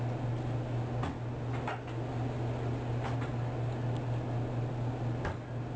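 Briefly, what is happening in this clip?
A steady low hum of lab equipment or ventilation, with a few sharp clicks of a glass Pasteur pipette tapping the inside of a test tube while it mixes the cell suspension and Trypan Blue.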